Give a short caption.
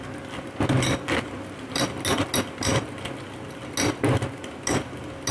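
Steel wire hand whisk clinking against a cut-glass bowl while stirring a thick batter.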